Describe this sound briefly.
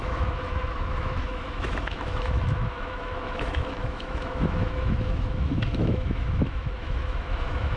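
Wind buffeting the microphone of a handlebar-mounted camera on a bicycle riding down a smooth concrete path, over the steady rolling of the tyres, with a faint steady hum and a few light ticks and rattles.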